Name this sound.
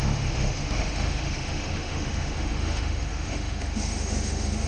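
engine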